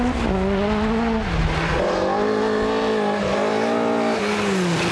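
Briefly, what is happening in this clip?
Rally cars at full throttle one after another, among them a Suzuki Swift and a Fiat 131 Abarth. The engines rev up and drop back again and again through gear changes and corners, with a few short sharp cracks along the way.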